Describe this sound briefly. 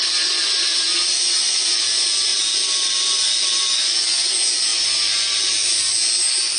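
Angle grinder with an abrasive disc grinding a weld seam on a steel truck frame down flush, running without a break. Its motor whine wavers slightly in pitch as the disc is worked across the steel, over a loud grinding hiss.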